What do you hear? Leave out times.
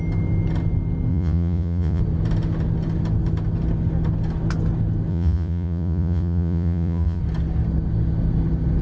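Cabin noise of an Airbus A340-300 taxiing: a steady low hum from its CFM56 engines at idle.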